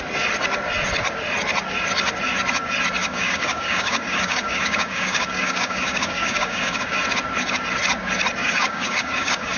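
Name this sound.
machine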